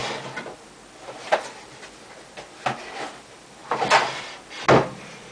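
Rummaging in a wooden cabinet: rustling and a few sharp knocks, the loudest about four and a half seconds in.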